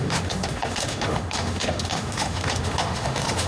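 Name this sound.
horse hooves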